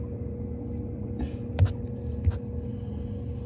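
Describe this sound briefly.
Steady low hum of saltwater aquarium pumps and water moving, with a few sharp clicks.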